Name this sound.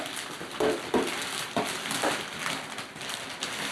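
wrapping paper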